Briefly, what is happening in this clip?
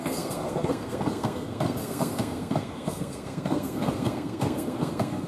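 Passenger coaches of an Indian Railways express rolling past, their wheels striking the rail joints in a steady clickety-clack.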